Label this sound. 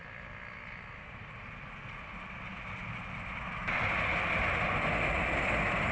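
truck engine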